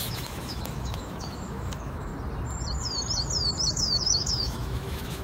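A songbird singing a quick run of repeated high chirping notes about halfway through, over a steady low background rumble.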